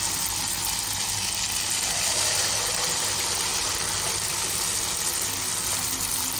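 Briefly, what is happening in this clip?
Wheat-flour and jaggery batter deep-frying in hot oil, sizzling steadily. The sizzle starts suddenly as the batter drops into the oil.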